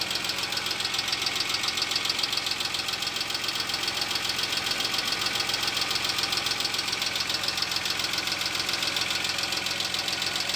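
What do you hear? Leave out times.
Car engine idling, heard close to the exhaust at the catalytic converter and its clamped inlet pipe. It makes a fast, even ticking pulse.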